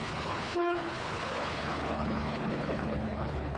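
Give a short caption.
Diesel engines of vintage Scania trucks running as they drive slowly past one after another.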